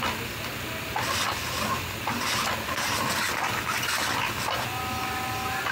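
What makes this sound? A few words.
cat toy motor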